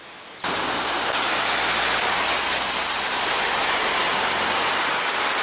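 River water rushing over a low weir and rocks, a steady, even rush that starts abruptly just over half a second in. One sharp click comes shortly after it starts.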